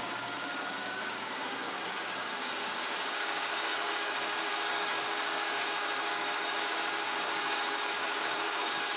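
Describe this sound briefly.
Metal lathe running steadily while a carbide insert turns down the weld-built-up steel of a tractor PTO gear part: a continuous cutting hiss over the machine's steady tones.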